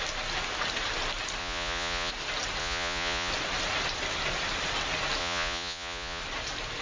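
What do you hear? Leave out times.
Steady rain falling, with water dripping off the edge of a corrugated roof.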